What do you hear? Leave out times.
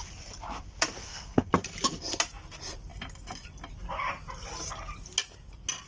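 Dishes and spoons clinking and knocking on plates at a meal table, in scattered irregular clicks.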